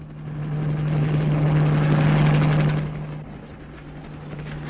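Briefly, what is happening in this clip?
Jet aircraft flying overhead.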